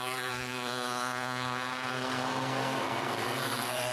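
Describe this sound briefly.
Engines of small racing mopeds running at once.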